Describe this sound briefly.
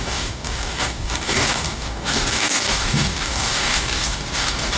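Plastic bags rustling and crinkling.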